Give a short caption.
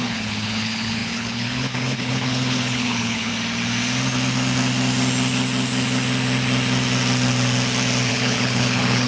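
Turbocharged diesel engine of a Super Sport class pulling tractor running under full load as it drags the brake sled down the track.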